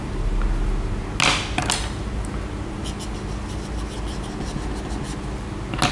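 Two sharp clicks about half a second apart, then faint short scratchy strokes of a felt-tip marker drawing on paper.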